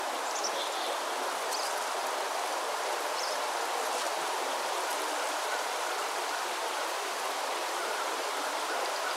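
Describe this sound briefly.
Forest ambience.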